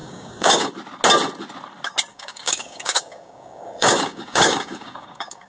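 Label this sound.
pistol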